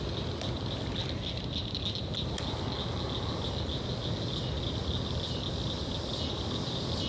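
A faint, steady chorus of chirping insects, pulsing rapidly and high-pitched, with a single sharp click about two and a half seconds in.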